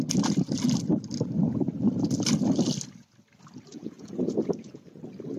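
Wind buffeting the microphone in loud, rough gusts, dying away briefly a little past halfway before building again.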